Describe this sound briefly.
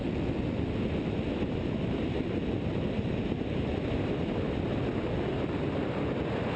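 Airborne XT Tundra ultralight trike's engine and pusher propeller running steadily through takeoff and climb, mixed with heavy wind rush on the wing-mounted microphone.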